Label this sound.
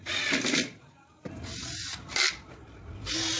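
drill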